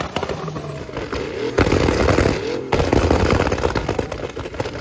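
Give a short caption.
A tuned car engine held on its rev limiter, firing rapid, continuous loud pops and bangs from an open exhaust.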